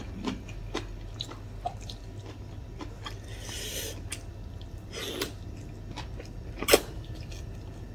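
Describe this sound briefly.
A person eating cooked bird meat and vegetables by hand: quiet chewing, lip smacks and finger licking, with scattered short clicks and crunches.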